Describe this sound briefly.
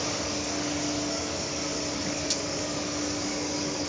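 Interior running noise of an MTR Kwun Tong Line M-Train, heard from inside the carriage: a steady rumble and hiss with a constant hum.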